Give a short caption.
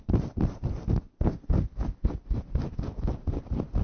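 Long acrylic nails and fingers rubbing and scratching quickly through hair.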